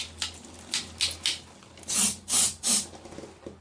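A few sharp clicks of the aerosol deodorant can being handled, then three short hissing sprays from the can.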